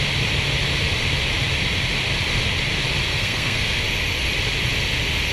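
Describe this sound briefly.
Steady wind rush and road noise from a Volkswagen GTI MK6 cruising at constant speed, as heard from a camera on its hood, with a low engine drone underneath.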